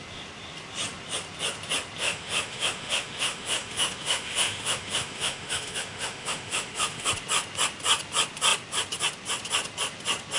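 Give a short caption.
Pencil shading on drawing paper.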